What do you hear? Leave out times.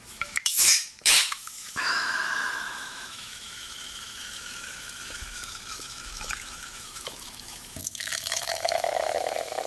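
A few loud knocks and handling sounds close to the microphone.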